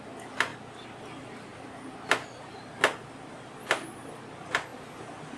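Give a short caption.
Plastic developing tray knocking on the bench as it is rocked to agitate a print in developer.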